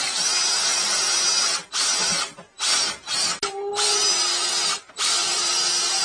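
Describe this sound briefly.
Flex shaft drain cleaning machine running in short bursts, its motor whining and stopping and restarting repeatedly, as the spinning cable is worked into a clogged 40 mm kitchen sink drain pipe.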